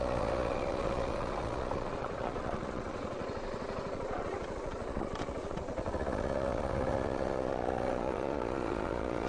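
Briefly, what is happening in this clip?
BMW G 650 GS Sertao's single-cylinder engine running steadily at low speed on a slow ride over a rough gravel track, its pitch wavering slightly.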